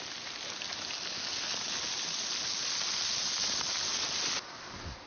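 Small mountain creek rushing over stones close by, a steady hiss that slowly grows louder and then drops away suddenly about three-quarters of the way through, followed by a few soft knocks of footsteps on loose gravel.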